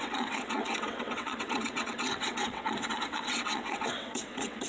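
Plastic scraper scratching the coating off a scratch-off lottery ticket in a rapid series of short, irregular scraping strokes.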